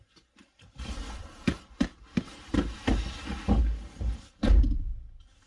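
Jacket fabric rustling with a string of clicks and knocks as someone shifts about in a car seat, and a louder thump about four and a half seconds in.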